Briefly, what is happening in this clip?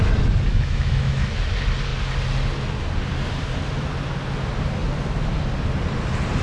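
City traffic heard from a moving bicycle.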